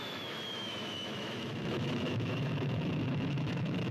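Jet airliner flying low overhead: a loud jet rumble with a high whine that slowly falls in pitch, the rumble growing louder about two seconds in.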